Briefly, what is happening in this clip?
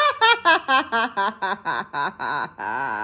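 Hyacinth macaw and woman laughing together.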